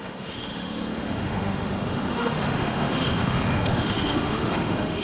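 City traffic ambience fading in: a steady rumble of road traffic, with a few short high-pitched tones over it.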